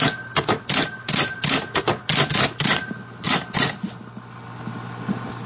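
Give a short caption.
Royal Apollo 10 electric typewriter typing: quick runs of sharp clacks as its motor-driven typebars strike the paper, with the motor's steady low hum underneath.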